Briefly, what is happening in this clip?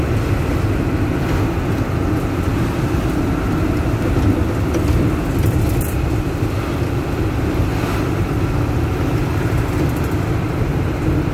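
Mitsubishi heavy truck's diesel engine running steadily as the truck drives, heard from inside the cab with road noise, and a few brief high clicks or hisses over it.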